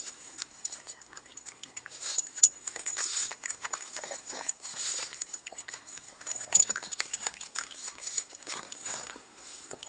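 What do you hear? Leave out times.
Pug snuffling and licking right at the microphone: irregular short wet smacks, clicks and puffs of breath.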